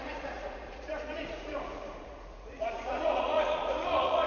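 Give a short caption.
A futsal ball being kicked and bouncing on a wooden parquet floor, echoing in a large hall, with players calling out to each other on the court.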